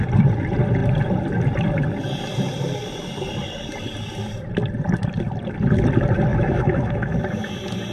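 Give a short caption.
Underwater, a scuba diver breathing through a regulator: a short hissing inhale.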